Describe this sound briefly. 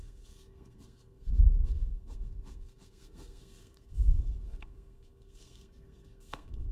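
Black pencil scratching on paper in many short, light strokes.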